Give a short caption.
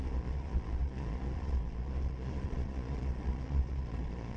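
Steady engine and road noise inside the cabin of a Suzuki Grand Vitara driving at about 55 to 85 km/h, mostly a low rumble with a thin steady whine above it.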